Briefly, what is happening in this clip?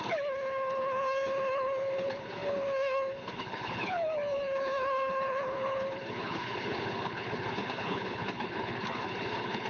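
A railroad motorcar's horn sounds two long blasts, a short one and a long one, the grade-crossing signal, each blast sliding down to a steady note.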